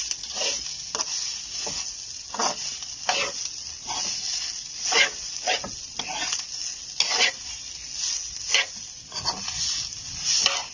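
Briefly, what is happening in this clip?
Freshly grated coconut toasting and sizzling in a wok over a wood fire while it is stirred.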